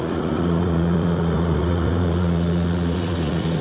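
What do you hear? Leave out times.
Toro Groundsmaster 7210 zero-turn mower's diesel engine running steadily and loudly under mowing load, with the rotary deck's blades spinning, heard from the operator's seat.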